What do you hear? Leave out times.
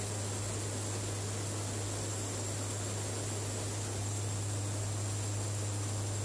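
Cabin drone of a KC-130J Hercules tanker's turboprop engines and propellers in cruise: a steady rushing roar with a low, even propeller hum.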